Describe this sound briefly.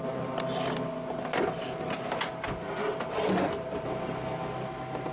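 Tabletop egg incubators humming steadily, several held tones at once. Over the hum come a few plastic knocks and clatters as the incubator and its egg-turning tray are handled.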